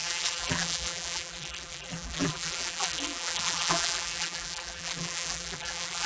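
Knife cutting through jackfruit bulbs held in a plastic-gloved hand: soft crunching cuts and crinkling of the glove, over a steady hiss.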